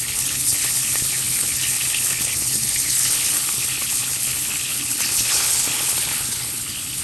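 Creole-seasoned mahi-mahi fillets sizzling steadily as they fry in hot oil, with a brief lull near the end.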